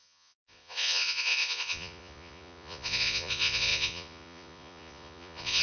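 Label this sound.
rattle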